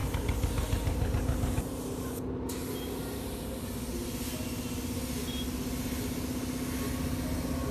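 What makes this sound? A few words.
spray gun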